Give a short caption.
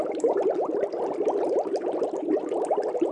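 Steady underwater bubbling: a dense, continuous stream of small bubbles gurgling, like an aquarium air stone or aerator.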